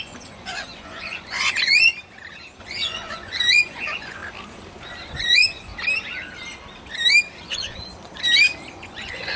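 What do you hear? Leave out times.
Red-rumped parrots calling.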